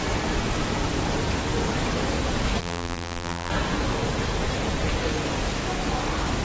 Agion Pateron, Corfu, Greece - Agion Pateron Square - Πλατεία Αγίων Πατέρων
People talking in the background.